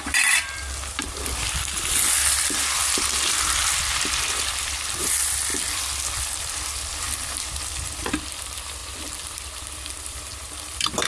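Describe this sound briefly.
Okra masala frying and sizzling in an aluminium pot, stirred and scraped with a wooden spatula.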